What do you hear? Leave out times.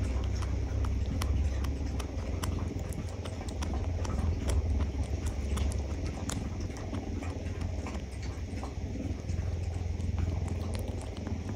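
Kitten gnawing raw meat off a bone: irregular small clicking and crunching chews, over a steady low hum.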